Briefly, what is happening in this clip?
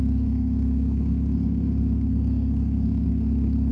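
Car engine running steadily at constant revs, a loud, unchanging drone.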